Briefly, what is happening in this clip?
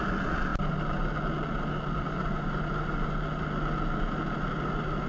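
Personal watercraft engine running steadily under throttle, feeding water through a hose to a Fly Dive water-jet board.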